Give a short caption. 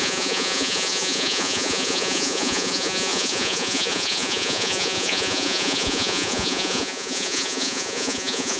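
Diced vegetables sizzling in oil in a nonstick wok, stirred with a spatula.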